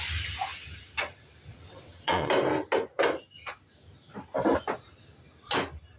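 Kitchen utensils and a pan clattering: about eight short knocks and taps, some in quick pairs, as risol wrappers and filling are handled. A rooster's crow fades out at the very start.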